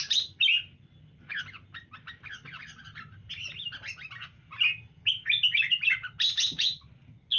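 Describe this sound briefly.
Caged red-whiskered bulbul calling in short runs of quick chattering notes, phrase after phrase with brief gaps between them.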